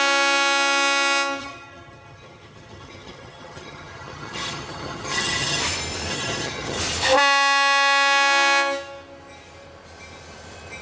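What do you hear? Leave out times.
Diesel freight locomotive's horn sounding three chords for a grade crossing as the train approaches, with a crossing bell ringing steadily. After the last blast, the engine and the rumble of the train grow louder and stay loud as it draws close.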